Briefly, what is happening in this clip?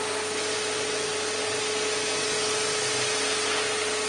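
HVLP paint spray gun and its air supply running steadily: a constant hiss over an even whine.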